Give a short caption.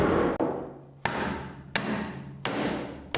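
Hammer tapping oak barrel-head boards together onto their dowels, to close the joints. The taps come in clusters of sharp knocks, each ringing on in the wood and the room.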